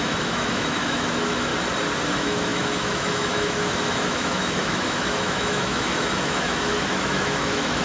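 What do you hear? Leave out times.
Dairy ultrafiltration and reverse osmosis membrane plant running: the steady, loud whir of its pumps and electric motors, with a few steady tones over the noise.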